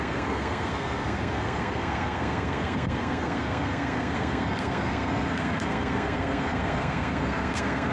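Steady rumble of idling fire-truck diesel engines and street traffic, with one brief knock a little under three seconds in.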